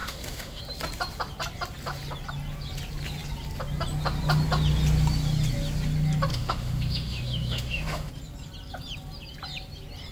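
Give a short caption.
Red junglefowl clucking and calling.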